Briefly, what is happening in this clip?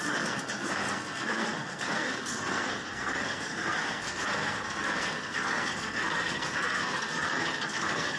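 Fully automatic barbed wire making machine running, its gears and mechanism clattering steadily with an even, rapid beat.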